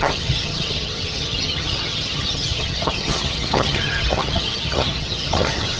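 Footsteps crunching on gravel and loose stone, an uneven step about every half second, over a steady high outdoor hiss.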